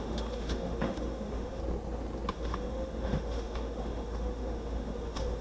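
Screwdriver backing out a light switch's terminal screw, with scattered small metal clicks and scrapes over a steady low hum.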